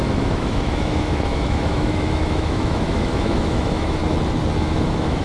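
Bajaj Pulsar NS200's single-cylinder engine running flat out at high revs during a top-speed run, its steady note almost buried under heavy wind rush on the microphone.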